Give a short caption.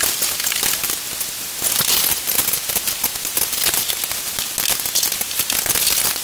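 Paper and plastic rustling and crinkling with many small clicks as plastic model-kit parts and instruction sheets are handled.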